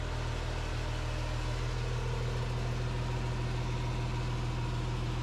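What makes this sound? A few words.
diesel generator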